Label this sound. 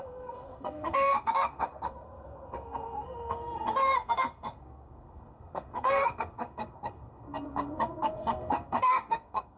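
chicken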